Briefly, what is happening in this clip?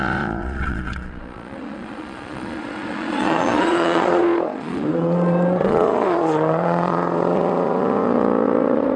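Dodge Challenger Hellcat's supercharged 6.2-litre Hemi V8 exhaust.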